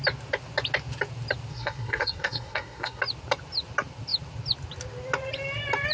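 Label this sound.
chicks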